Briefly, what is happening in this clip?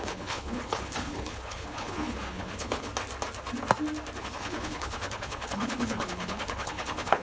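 Two-band badger shaving brush swirled over a lathered face, building shaving-soap lather.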